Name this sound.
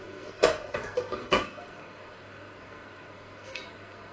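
pots and pans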